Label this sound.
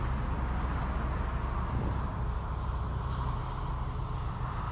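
engine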